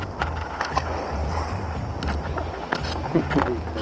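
Steady low rumble of outdoor background noise with a few light clicks scattered through it; a faint voice speaks briefly near the end.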